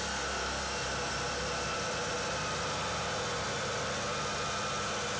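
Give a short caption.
Sumo SU-35 355 mm (14-inch) abrasive cut-off saw with a copper-wound motor, its disc grinding through a steel I-beam under load: a loud, steady grinding whine.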